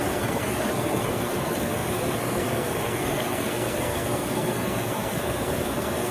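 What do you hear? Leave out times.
Heavy diesel machinery of a Coast Guard buoy tender running steadily while its deck crane works a load, a constant hum carrying a few steady tones, with no knocks or clanks.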